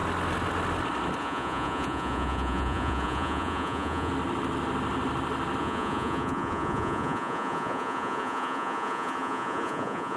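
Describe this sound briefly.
2003 Johnston street sweeper running with its sweeping gear engaged, a steady loud engine-and-machinery drone while the gutter broom turns against the ground.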